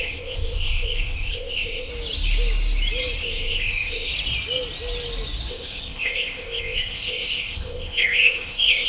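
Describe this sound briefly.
Small birds chirping and singing in quick, sharp notes again and again.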